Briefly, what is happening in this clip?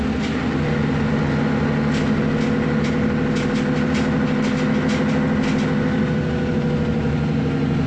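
Mercedes-Benz Citaro O530G articulated bus driving, its engine running steadily.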